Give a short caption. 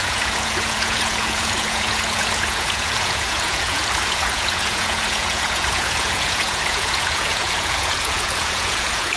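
Creek water rushing steadily over rocks in a shallow stream.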